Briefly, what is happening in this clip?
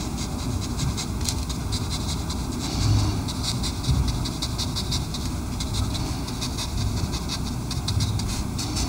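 Small paintbrush stroking and dabbing across watercolour paper, with faint, irregular scratchy strokes.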